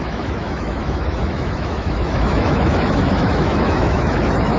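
Floodwater rushing through a city street in a steady torrent of churning water, getting a little louder about two seconds in.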